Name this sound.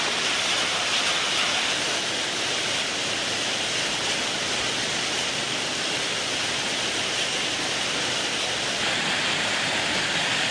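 rain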